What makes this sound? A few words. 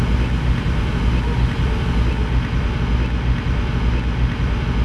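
drone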